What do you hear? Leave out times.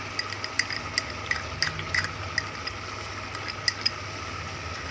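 Chicken korma sizzling in an aluminium pot on a gas stove while a wooden spoon scrapes in fresh cream and stirs, with many small taps and clicks of the spoon against the pot and bowl.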